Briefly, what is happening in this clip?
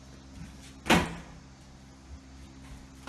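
Demolition knocks from prying up chipboard subfloor with a hammer and pry bar: a few light knocks.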